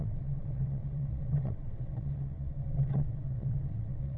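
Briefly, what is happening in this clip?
Steady engine and road drone inside a moving car.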